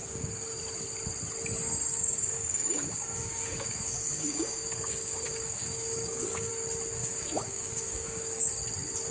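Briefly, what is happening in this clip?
Insects droning in a steady, high-pitched chorus.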